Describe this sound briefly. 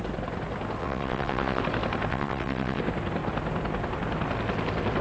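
Bell UH-1 Huey helicopter's rotor chopping in a rapid, even beat that grows steadily louder.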